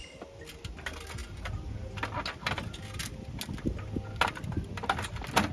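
Irregular clicks and knocks of objects being handled and set down inside a small kei-truck camper cabin, over a low steady hum.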